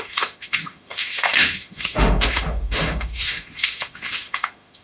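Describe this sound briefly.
A hand mixing raw chicken pieces with spice powders and salt in a steel plate.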